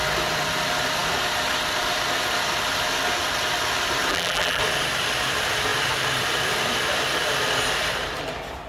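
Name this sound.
hobbing machine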